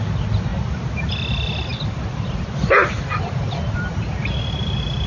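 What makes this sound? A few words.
dog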